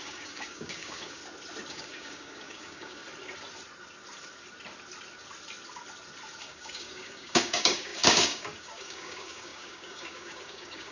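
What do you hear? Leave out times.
Water running from a kitchen tap into a sink, with pots and utensils being washed.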